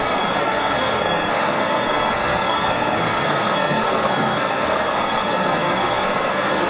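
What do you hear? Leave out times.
Steady diesel-engine drone from the sound modules of RC construction models, heard over the background noise of a busy exhibition hall.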